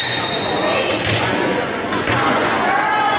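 Volleyball referee's whistle: one steady high blast of about a second and a half, authorizing the serve. Two dull thuds follow about a second apart, under gym voices.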